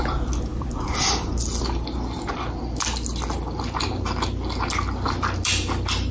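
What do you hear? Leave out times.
Close-up chewing of a forkful of burrito bowl with rice, chicken and shredded lettuce, with small wet mouth clicks and smacks and a soft crunch.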